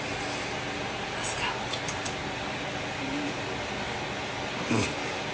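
Steady low room noise with faint rustling of bedding as a dog is stroked, and one short vocal sound near the end.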